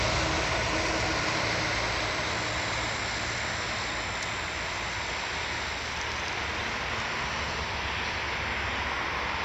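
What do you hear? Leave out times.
Steady rumble and rattling of a moving passenger train heard from inside the carriage.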